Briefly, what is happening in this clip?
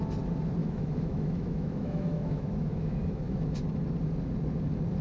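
Steady cabin noise of an Airbus A320-211 in flight, heard from a window seat beside the wing: its CFM56 turbofan engines and the rush of air over the fuselage, with a strong low hum.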